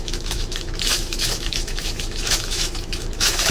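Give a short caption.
Trading-card pack wrapper of a 2013 Panini Black football hobby pack crinkling and tearing as it is ripped open by hand, a dense run of crackles.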